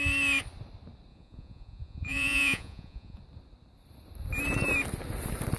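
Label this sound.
beep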